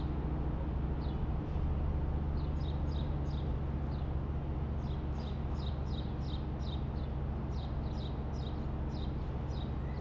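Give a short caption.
Steady low hum of a car and its road noise, with birds chirping over it.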